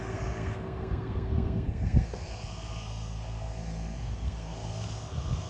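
A road sweeper's engine running with a steady drone and a low rumble, with a single thump about one and a half seconds in.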